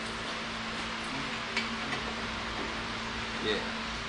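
A steady mechanical hum in the room, with a few faint light clicks of bolt hardware being handled and hand-threaded.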